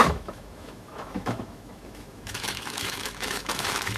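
A single sharp knock just after the start, then from about halfway on, the steady crinkling of clear plastic zip-lock bags being handled.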